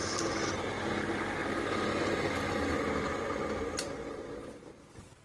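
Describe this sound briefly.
Drill press motor running steadily as its bit drills out a brass rivet in a clutch hub.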